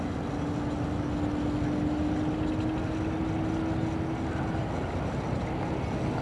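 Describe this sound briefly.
Radio-controlled model airplane flying overhead: its motor and propeller make a steady hum that drifts slightly in pitch.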